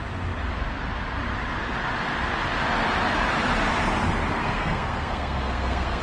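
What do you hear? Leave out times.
A Dublin Bus double-decker passing close by: engine rumble and tyre noise swell as it approaches.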